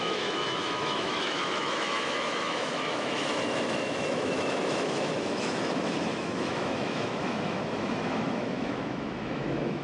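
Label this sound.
jet airliner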